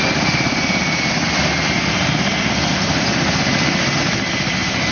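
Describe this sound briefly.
US Navy MH-60S helicopter's twin turboshaft engines and rotors running steadily while it sits on the ground.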